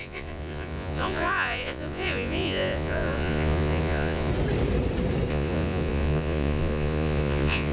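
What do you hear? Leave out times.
Steady hum of an airliner cabin.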